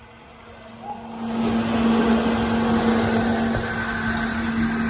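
Genie GTH-5519 telehandler's diesel engine running with a steady hum. It gets louder about one and a half seconds in.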